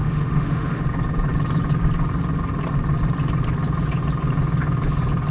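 A boat's motor running steadily at low speed: a constant low hum with a faint, thin whine above it.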